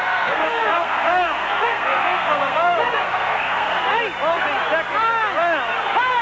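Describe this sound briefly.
Boxing arena crowd shouting and cheering, many voices overlapping into a continuous din. It comes through a narrow-band old broadcast recording with a low steady hum.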